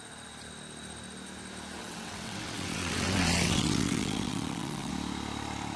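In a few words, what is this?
motor vehicle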